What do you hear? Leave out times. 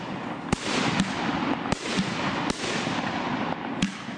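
Fireworks cake firing: one or two single shots.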